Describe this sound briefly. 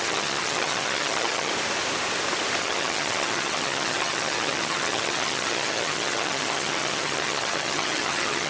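Steady rain falling onto a shallow mountain stream: an even hiss of drops pattering on the water over the stream's flow.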